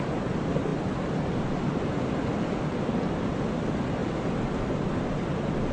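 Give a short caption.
Steady rushing of a wide, fast, turbulent river: muddy brown water churning and breaking into white foam.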